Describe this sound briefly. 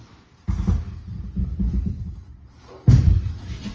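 A series of sharp knocks and thunks from a mallet pounding solid oak floor boards tight and striking a pneumatic flooring nailer to drive nails.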